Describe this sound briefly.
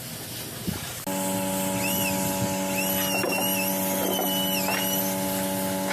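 Compressed-air spray gun hissing as it sprays finish onto a wooden tabletop.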